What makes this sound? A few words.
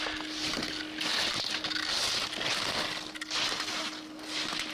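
skis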